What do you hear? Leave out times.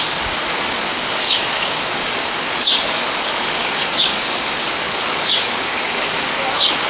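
Small birds chirping now and then, short high notes over a steady faint hiss.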